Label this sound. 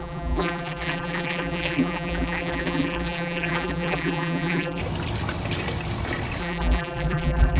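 water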